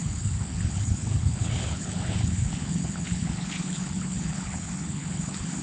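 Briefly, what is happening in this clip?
Tropical forest ambience: a steady high-pitched insect drone over a low rush.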